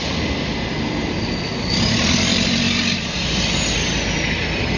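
City street traffic: vehicle engines and road noise. From about two seconds in, a high whine rises and then slowly falls back.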